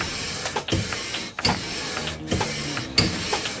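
Metal tailstock foot plate being lapped by hand on 240-grit abrasive paper glued to a mini lathe bed: a steady rasping scrape in back-and-forth strokes, with a short break at each change of direction about every 0.8 seconds.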